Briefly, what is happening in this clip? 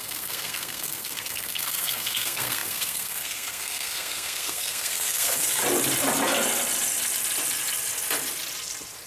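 Rotisserie picanha sizzling and crackling on its spit, fat and juices dripping onto the hot drip pan of a gas grill.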